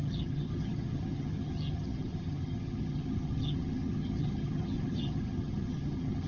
Luttons, UK - distant combine harvesters ... distant thunderstorm ...
distant combine harvesters ... distant thunderstorm ... lavalier mics in a half filled mop bucket ... bird calls from ... house sparrow ... collared dove ... flock of starlings arrive in an adjacent hedge at the end ...
Helperthorpe, Malton, UK, 6 August 2019, 17:25